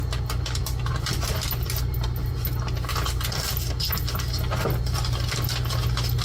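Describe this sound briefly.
Metal kitchen tongs clicking and tapping against a plastic tub as marinated chicken pieces are lifted out and dropped into a plastic zip-top bag of flour, with the bag crinkling. A steady low hum runs underneath.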